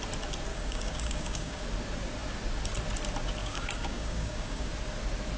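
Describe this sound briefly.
Computer keyboard typing in two short runs of keystrokes.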